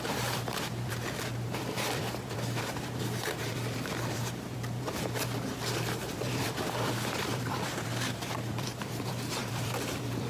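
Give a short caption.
Hands rustling and crumpling a sewn duck canvas and broadcloth mask as it is turned inside out.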